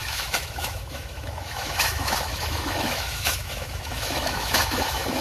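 Muddy shallow water sloshing and splashing as a fishing net is hauled and worked by hand, with a few sharper splashes about every second and a half.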